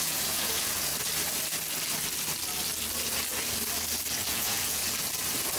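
Sliced ginger and scallions sizzling in a wok over a high-flame gas wok burner: a steady hiss with a low hum underneath.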